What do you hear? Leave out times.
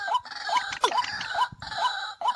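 Bird-lure recording of paddy-field rails calling.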